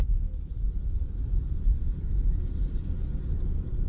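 Low, steady rumble of WWII armored vehicles' engines running.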